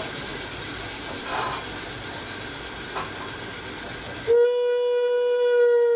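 G-scale model steam locomotive's sound unit: a steady noise with a few light clicks, then, about four seconds in, one long steady whistle blast lasting about two and a half seconds.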